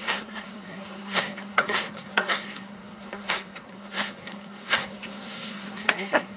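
Kitchen knife chopping fresh lemongrass on a wooden cutting board: irregular sharp strikes on the board, about two a second, over a steady low hum.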